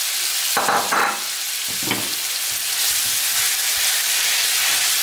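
Diced onions frying in oil in a hot pan, a steady sizzle that grows louder about three seconds in. A utensil stirs and scrapes through the pan twice in the first half.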